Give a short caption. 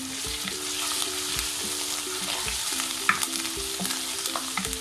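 Chopped onion, ginger and garlic sizzling in hot oil in a nonstick wok, stirred with a wooden spoon that now and then clicks and scrapes against the pan.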